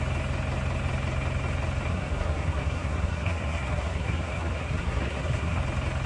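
Farm tractor engine idling steadily with a deep, even hum.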